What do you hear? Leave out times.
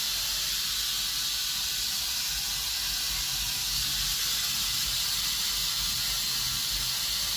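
Western diamondback rattlesnake shaking its tail rattle: a continuous, high-pitched dry buzz, the snake's defensive warning.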